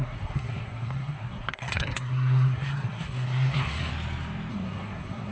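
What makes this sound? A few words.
vehicle engine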